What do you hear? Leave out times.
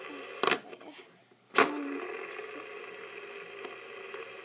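Metal fidget spinner handled on a tabletop with a few sharp clicks.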